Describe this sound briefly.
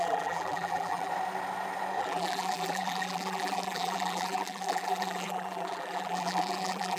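Hand-held immersion blender running steadily with a constant motor whine, its blade churning an oil, mayonnaise and lemon dressing in a glass jug as it emulsifies into a thick, creamy sauce.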